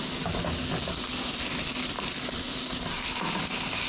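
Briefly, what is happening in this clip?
Fish fillets sizzling in hot oil in a frying pan, a steady hiss, with a plastic spatula now and then clicking and scraping against the pans as the pieces are flipped skin side up.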